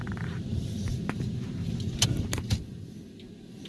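Car interior road noise: a steady low rumble from the moving vehicle, with a few sharp clicks or knocks, the loudest two between two and three seconds in.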